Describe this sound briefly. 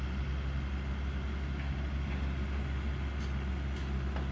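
A diesel engine running steadily at a low idle, from the mini excavator working on the canal pontoon.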